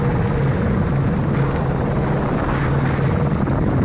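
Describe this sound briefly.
Helicopter in flight, heard from inside the cabin: loud, steady rotor and engine drone.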